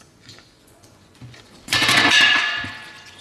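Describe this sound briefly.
Used engine oil gushing out of a Mercedes W205's oil pan as the drain plug comes free, splashing into the drain container below.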